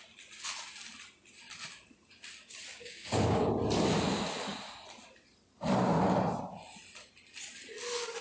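Two heavy, sigh-like breaths through a full-face mask, the first about three seconds in and the second about six seconds in, with faint shuffling between them.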